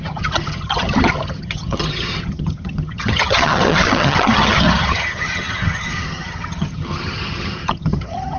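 Water sloshing against a small boat's hull, with a louder splash lasting about a second and a half around three and a half seconds in. A short steady tone starts near the end.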